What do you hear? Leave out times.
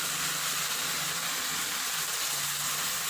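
Water poured from a tin can into a hot wok of frying canned sardines and spices.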